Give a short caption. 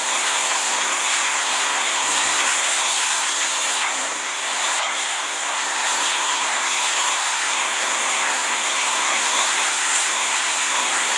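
Hurricane-force wind blowing in a loud, unbroken rush of noise.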